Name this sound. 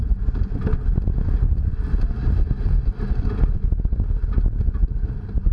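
truck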